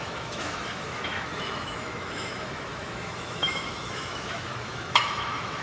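Steady low hum of a large gym, broken about five seconds in by a sharp metallic clank that rings briefly, with a lighter clink near the end, typical of steel weight plates or bars knocking together.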